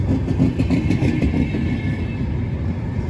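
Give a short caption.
VR night train's passenger cars rolling slowly past along a station platform, with a steady rumble of wheels on rail.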